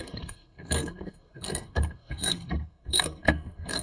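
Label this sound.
ratchet wrench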